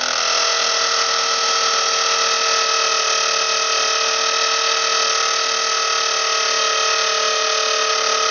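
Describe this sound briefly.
Corded electric drill, clamped to a table edge and driving a sanding disc, running at steady speed while a wooden spoon is sanded against the disc: a loud steady motor whine with a hiss of abrasive on wood.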